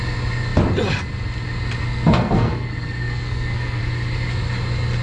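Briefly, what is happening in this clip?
Steady, loud low hum of running boiler-room machinery.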